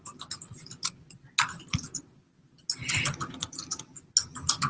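Typing on a computer keyboard: quick, light key clicks in irregular runs, with a pause of about a second midway.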